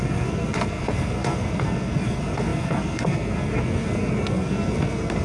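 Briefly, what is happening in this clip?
Kitchen exhaust fan running steadily, with frequent irregular clicks and taps of a wooden spatula against a metal griddle pan as eggs are scrambled.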